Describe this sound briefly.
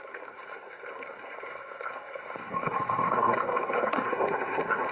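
Scuba diver's regulator breathing underwater.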